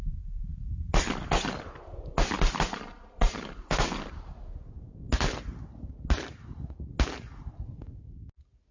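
A volley of shotgun fire from several duck hunters shooting at flying ducks: about ten sharp shots, some in quick succession, between about one and seven seconds in, over a low rumble that stops near the end.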